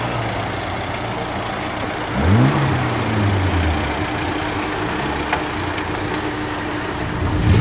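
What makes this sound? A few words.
car engine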